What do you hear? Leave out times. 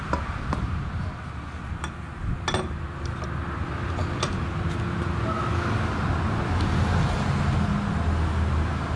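Steady low road-traffic rumble, with several sharp metallic clinks as a long wheel-nut bar and socket are fitted and worked on the nuts of a semi-trailer wheel.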